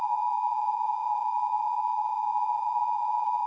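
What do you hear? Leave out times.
Emergency Alert System tones broadcast over FM radio, opening a test tornado warning.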